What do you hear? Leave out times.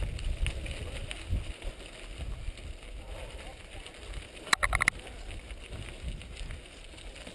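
Mountain bike riding fast down a dirt singletrack, heard from a helmet-mounted camera: wind buffeting the microphone and tyres on dirt make a low rumble that swells and fades.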